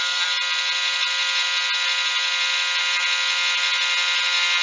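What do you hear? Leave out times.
Lathe-mill combo's spindle running a shed-made fly cutter through a facing pass on a mild steel block: a steady whine of several even tones.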